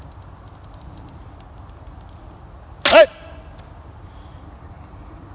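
A 55 lb mulberry-and-bamboo laminated yumi loosed once about two and a half seconds in: a short, sharp twang of the bowstring on release, ringing briefly.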